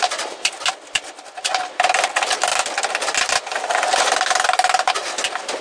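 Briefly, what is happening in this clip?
Metal scraping and clattering: a scraper and hand tools scraping iron slag and fine iron sludge out of a drained CNC plasma table's water tray into a steel bin. A dense, unbroken run of quick scrapes and knocks.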